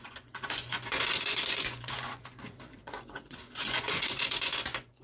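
Quarters clattering and clinking in a coin pusher machine: rapid metallic clicks in spells, loudest about a second in and again about three and a half seconds in, over the machine's faint steady hum.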